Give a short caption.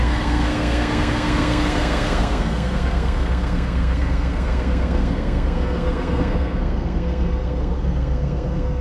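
Bobcat S185 skid steer's diesel engine running steadily.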